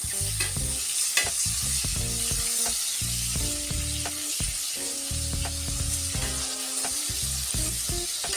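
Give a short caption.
Freshly added sliced onions sizzling in hot oil with cumin seeds and whole spices in a nonstick kadai, with a steady high hiss. A spatula scrapes and knocks against the pan over and over as the onions are stirred, in the first stage of frying them to light golden.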